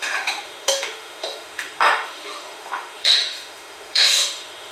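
Metal spoon stirring inside an aluminium pressure cooker, knocking and scraping against the pot's sides and bottom in about eight irregular clinks, the loudest two near the end. It is mixing soaked wheat and rice with water.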